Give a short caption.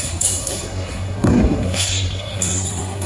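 Barbell and bumper plates being handled on a rubber gym floor.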